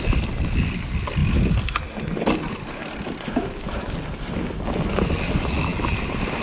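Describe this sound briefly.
Santa Cruz Hightower mountain bike riding down a dirt forest trail: wind rushing over the microphone and tyres rolling on the dirt, with scattered knocks and rattles from the bike over bumps.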